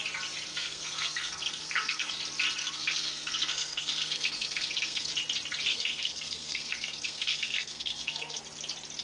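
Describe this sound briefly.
Drops of gram-flour boondi batter falling through a perforated ladle into hot oil in an iron kadai, sizzling and crackling.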